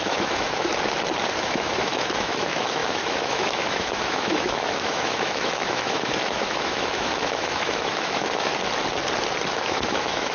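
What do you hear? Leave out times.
Steady rain, an even hiss with individual drops ticking through it.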